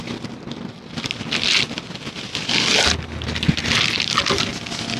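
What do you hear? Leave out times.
Rustling and crinkling of a large beach-fishing kite and its plastic wrapping being handled and unpacked, in irregular bursts.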